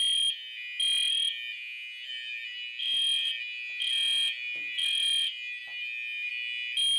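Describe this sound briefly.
Fire alarm horns sounding after a rate-of-rise/fixed-temperature heat detector is tripped with a lighter flame.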